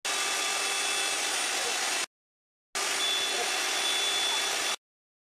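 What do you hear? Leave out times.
CNC gantry router's spindle running with a 1/4-inch upspiral bit as it cuts along a slot at a slow feed, a steady loud whine with several held tones over a rushing noise.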